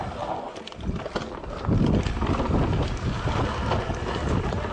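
Mountain bike descending a dry, rough dirt trail: tyres crunching over dirt and stones and the bike rattling with many small knocks, louder from about two seconds in. Wind buffets the microphone throughout.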